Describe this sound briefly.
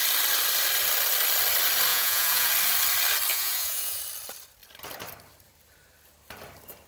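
Saker mini 20-volt battery electric chainsaw with a 4-inch bar running and cutting through seasoned walnut branches.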